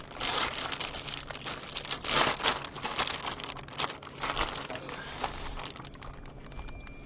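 A plastic zip-top bag crinkling and rustling in irregular bursts as hands open it and pull a sardine-wrapped lure out of the brine.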